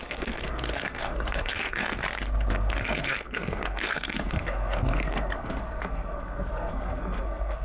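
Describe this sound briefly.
A foil trading-card pack being torn open and its wrapper crinkled.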